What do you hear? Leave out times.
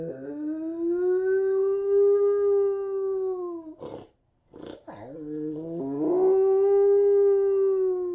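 A single canine howling.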